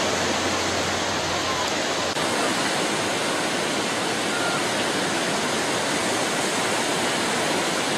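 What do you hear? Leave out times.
Steady, even rushing noise of sea surf and wind at the shore.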